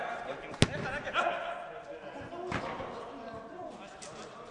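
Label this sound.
football kick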